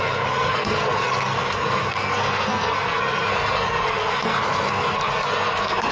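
Chicken legs simmering in a bubbling sauce in a nonstick frying pan: a steady sizzling hiss with a few light clicks.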